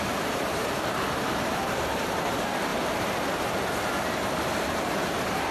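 Indoor fountain's water jets and cascading channel splashing in a steady, even rush of water.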